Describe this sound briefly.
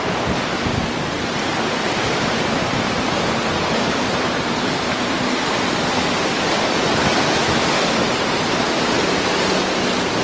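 Rough sea surf, waves breaking and churning steadily, with wind buffeting the microphone. A faint steady hum from the boat's outboard motors runs underneath.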